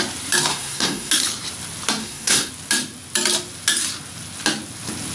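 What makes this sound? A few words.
wok stirring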